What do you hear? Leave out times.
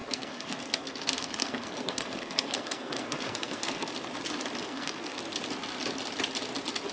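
OO-scale model goods train running along the track: a steady rattle of small wheels clicking over the rail joints, dense with tiny clicks.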